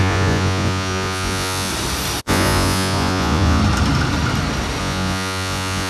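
Three-head CNC router running, giving a steady mechanical hum and whir from its spindles and gantry. The sound drops out for an instant about two and a half seconds in.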